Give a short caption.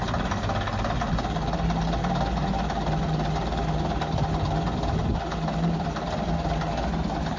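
London Transport RF-class AEC Regal IV single-decker's underfloor diesel engine running steadily at low revs.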